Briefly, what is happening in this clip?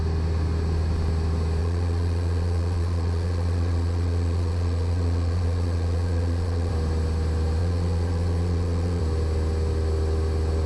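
Steady drone of a light airplane's piston engine and propeller in cruise, heard inside the cockpit, even in level and pitch throughout.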